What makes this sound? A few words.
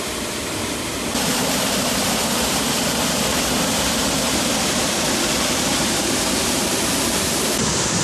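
waterfall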